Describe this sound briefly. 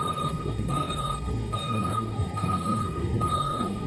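Construction vehicle's reversing alarm.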